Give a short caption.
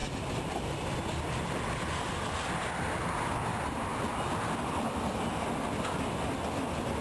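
Freight train hauled by two Spoornet electric locomotives passing close by.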